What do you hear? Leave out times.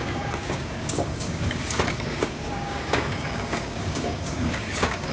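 ZK-660D puzzle box making machine running: a steady mechanical hum with frequent sharp clacks and knocks from its moving parts.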